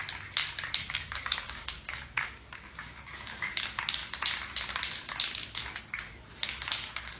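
Quick, irregular scratching and tapping of a hand tool working on the surface of a spray-painted board, over a low hum.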